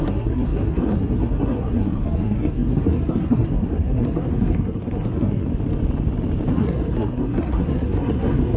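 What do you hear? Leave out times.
Ice boat's steel runners rumbling and scraping over lake ice at speed, with wind buffeting the microphone: a steady, loud rushing noise.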